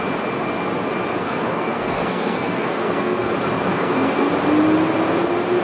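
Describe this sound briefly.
Keihan 6000-series electric commuter train pulling out of a station. Over its steady running noise.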